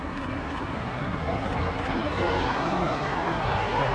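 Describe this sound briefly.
Jet airliner engine noise.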